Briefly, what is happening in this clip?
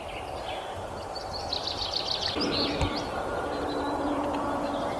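Open-air ambience of a rural field.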